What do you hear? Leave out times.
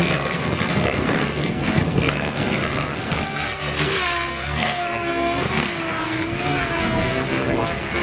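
Electric RC 3D helicopters flying aerobatics: the whine of their motors and main rotors swings up and down in pitch as they throw the models around.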